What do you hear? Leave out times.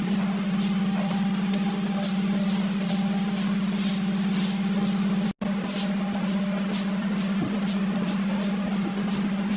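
A steady electric motor hum.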